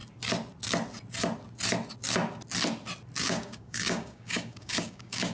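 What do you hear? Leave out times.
Chef's knife slicing an onion on a plastic cutting board.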